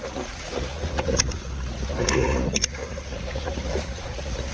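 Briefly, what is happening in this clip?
Heavy wind buffeting the microphone over the rush of water around a small boat.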